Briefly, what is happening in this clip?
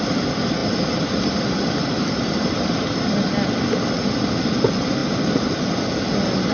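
Steady low rushing of a propane camp-stove burner under a cast-iron Dutch oven of simmering taco meat.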